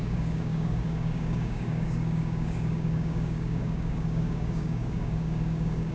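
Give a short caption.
Steady low hum of room tone, with a few faint soft ticks.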